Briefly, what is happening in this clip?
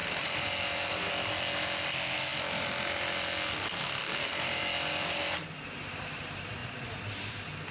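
Leather-working bench machine running: a steady low motor hum under a louder whirring hiss with a steady mid-pitched tone.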